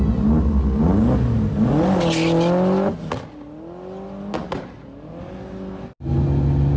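VW Lupo drag car launching and accelerating hard down the strip, its engine pitch climbing and dropping back with each gear change, then fading as the car pulls away. Near the end a different car's engine idles steadily.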